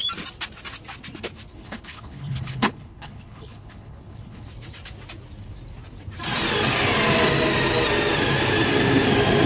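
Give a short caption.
Scattered knocks and clatter of wooden boards being handled.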